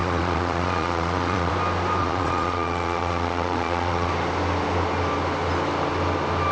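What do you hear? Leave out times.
Crawler bulldozer's diesel engine running steadily under load with a deep, even drone.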